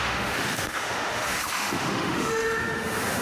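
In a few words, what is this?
hockey puck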